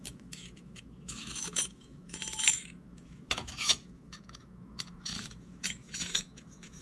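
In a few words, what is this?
sheet metal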